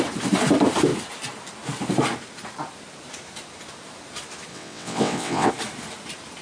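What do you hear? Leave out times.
A Chihuahua pawing and nosing at an open cardboard box, heard as several bursts of short knocks and scrapes on the cardboard with quiet gaps between.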